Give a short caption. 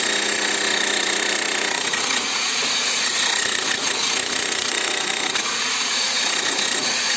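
A corded 11 kg DCK electric demolition hammer breaking concrete, its chisel hammering rapidly and without pause, over the hum of its motor.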